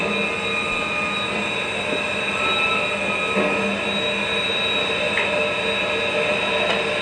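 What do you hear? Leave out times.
A train running on rails: a steady rumble with steady high whining tones over it, growing slowly louder.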